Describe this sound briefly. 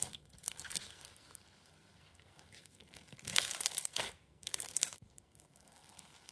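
Clear slime full of slushy beads being stretched and squished, crunching and crackling in many small clicks.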